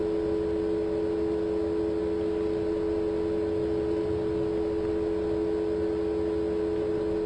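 Steady background hum of the recording: two held tones under a faint, even hiss, unchanging throughout.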